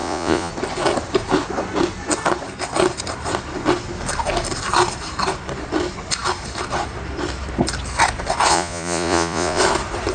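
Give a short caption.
Close-up chewing and crunching of soft, foamy flavoured frozen ice chunks: a continuous run of small crunches, in denser runs now and then.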